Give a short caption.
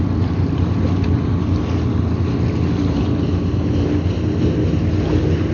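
Steady drone of a motorboat engine out on the water, its pitch drifting slowly, over wind rumbling on the microphone.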